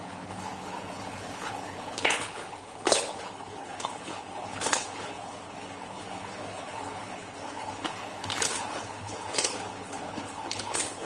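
Thick, glossy slime being stretched and squeezed by hand, squishing wetly with a sharp pop every second or two as trapped air bursts.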